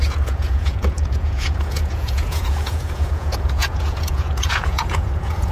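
Small clicks and rustles of hands working inside a cardboard box around a car battery and its wires, over a steady low hum.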